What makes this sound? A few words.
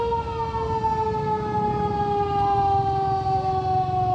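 siren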